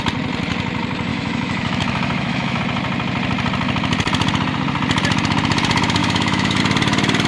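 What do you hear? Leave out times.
KLW-150D diesel plastering machine running.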